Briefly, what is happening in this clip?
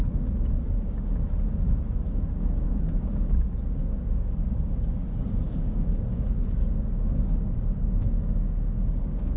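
Peugeot 406 driving along a road.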